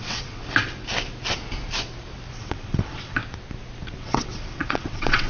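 A comb and fingers scratching through short, dandruff-flaked hair on a scalp: a run of short, faint scratchy strokes with a few sharp clicks, louder and busier near the end.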